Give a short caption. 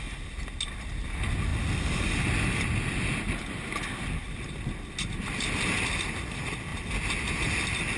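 Wind buffeting the microphone and sea water rushing past the hull of an S&S34 sailing yacht driving through rough seas.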